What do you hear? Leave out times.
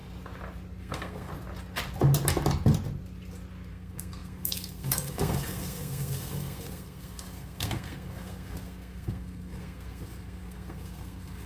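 Soapy liquid pouring and dripping out of a Honda engine into a bucket.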